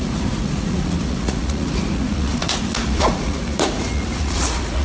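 Cotton fabric rustling softly as hands smooth and align layers of unbleached cotton lining, with a few light clicks about halfway through, over a low steady hum.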